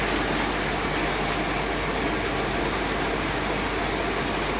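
Steady rush of running water, typical of aquarium pumps and filtration running.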